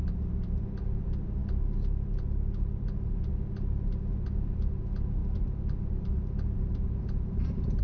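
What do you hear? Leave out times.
Car engine and road noise heard from inside the car as it slows to a stop and idles at an intersection, with a turn signal ticking steadily through most of the wait.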